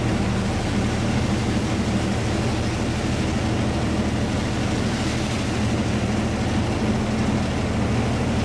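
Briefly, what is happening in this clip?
Cab noise of a Sri Lanka Railways Class M2 (EMD G12) diesel-electric locomotive under way: its two-stroke EMD 567 diesel running steadily, with rail noise.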